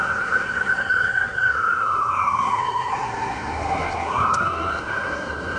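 Fire truck siren sounding a slow wail: one tone that sags slowly in pitch for a few seconds, then sweeps sharply back up about three and a half seconds in, over a low engine rumble.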